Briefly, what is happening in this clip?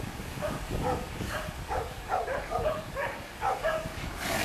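Dogs and sea lions barking, many short overlapping barks and yips over and over, over the constant rush of breaking surf.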